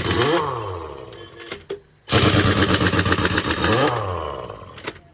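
Pneumatic impact wrench hammering on a truck's wheel nuts in two bursts of about two seconds each, with a short gap between them. Each burst falls in pitch and fades as the tool winds down.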